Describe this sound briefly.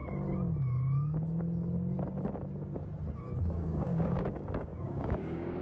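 A car engine revving up and down over and over.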